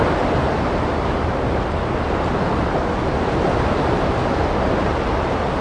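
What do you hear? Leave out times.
Ocean waves washing up a sandy beach.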